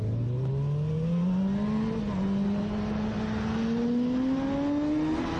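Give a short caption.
Sportbike engine under hard acceleration: its pitch drops for a moment.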